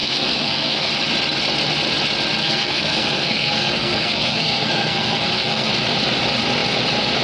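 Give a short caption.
Interdrain 1515 HT tracked chain trencher at work: its diesel engine runs steadily under load while the digging chain cuts through sandy soil. The noise is even and unbroken, a hiss with a constant engine hum beneath it.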